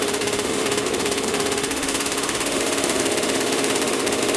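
Husqvarna 120 Mark II chainsaw's warm two-stroke engine idling steadily while the idle is set at the carburettor's T screw; the engine note shifts slightly about halfway through.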